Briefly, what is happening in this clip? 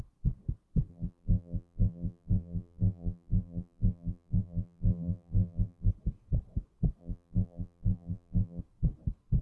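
A man's heartbeat beating steadily, an even rhythm of low thumps with no change in pace.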